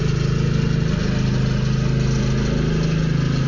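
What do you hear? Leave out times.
Cub Cadet CC30H riding lawn mower's engine running steadily while mowing.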